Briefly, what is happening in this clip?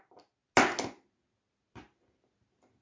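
Plastic Bakugan toy clacking against a tabletop as it is put down and snaps open.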